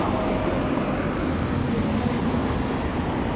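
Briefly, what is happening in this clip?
Aston Martin Vantage engine and exhaust pulling away along the street.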